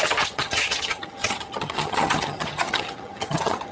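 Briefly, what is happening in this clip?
Rigid clear plastic blister packaging crackling and clicking in quick, irregular snaps as small Bakugan Nano figures are popped out of it.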